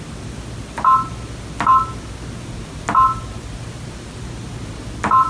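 Baby Lock Destiny II embroidery machine's touchscreen beeping as letter keys are tapped with a stylus: four short beeps at uneven intervals.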